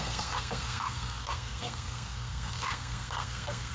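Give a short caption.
Peppers, onions, mushrooms and tomato sauce sizzling in a steel skillet, with metal tongs clicking and scraping against the pan as the mix is stirred.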